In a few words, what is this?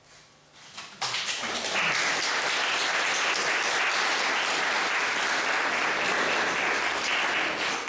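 applause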